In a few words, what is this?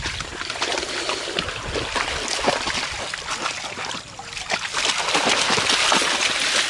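water splashing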